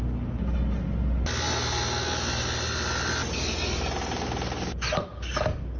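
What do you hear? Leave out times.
Sharp clicks and knocks of golf club parts being handled.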